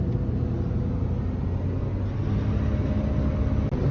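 Self-propelled forage harvester running while chopping standing corn for silage, heard from inside its cab as a steady low rumble.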